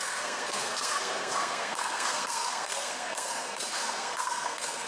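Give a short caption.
Pickleball paddles striking a hard plastic ball and the ball bouncing on the court during a rally.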